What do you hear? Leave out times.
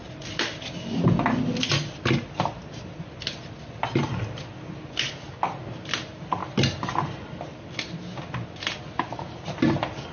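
Fresh broad bean pods being trimmed by hand with a small knife and put into a steel pot: irregular clicks, snaps and knocks, with light clinks of the knife and pods against the pot.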